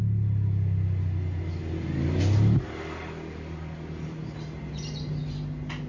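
A bank of six 6-inch ACR subwoofers in a plywood cabinet playing deep bass. A loud bass swell builds and cuts off suddenly about two and a half seconds in, and lower, steady bass tones carry on after it.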